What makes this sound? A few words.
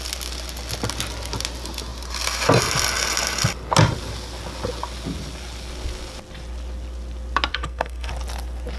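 waffle maker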